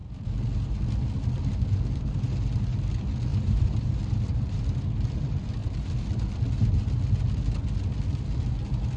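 Steady road noise inside a moving car on a rain-soaked highway: a low drone from the tyres and engine, with the hiss of the wet road.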